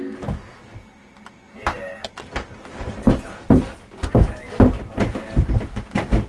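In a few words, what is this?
body impacts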